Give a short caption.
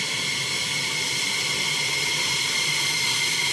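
Jet engines of a taxiing F-15E Strike Eagle giving a high turbine whine over a rushing hiss.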